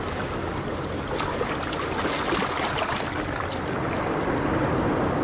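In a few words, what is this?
water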